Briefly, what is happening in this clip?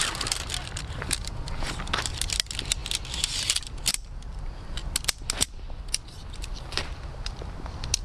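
Nylon fabric rustling and crinkling as a bivi bag is handled and pulled from its stuff sack, with many sharp crackles of dry leaves and twigs underfoot.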